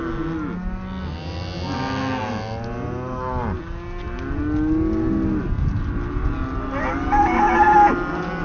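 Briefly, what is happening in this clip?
Beef cows of a Simmental herd mooing.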